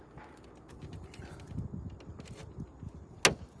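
Plastic trim tool levering a VW badge off a van's plastic front grille: quiet scraping with small ticks, then one sharp click near the end as the badge starts coming off its retaining clips.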